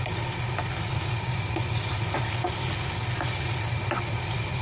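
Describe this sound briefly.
Wooden spatula stirring pork pieces in a non-stick frying pan, with a dozen or so sharp, irregular clicks as it knocks against the pan. Underneath are faint sizzling and a low steady hum.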